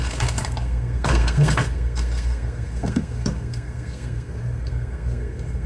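A handful of light, irregular clicks and taps from small items being handled on a work table, most of them in the first half, over a steady low hum.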